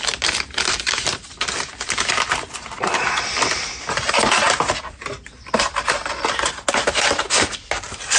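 Clear plastic bag crinkling and rustling as it is handled, then rustling and taps from a knife box being handled, with scattered sharp clicks throughout.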